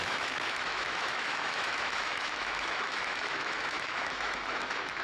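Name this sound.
audience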